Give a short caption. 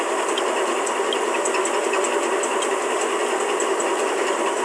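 Steady machine noise with a faint, fast rattle in it, even in level.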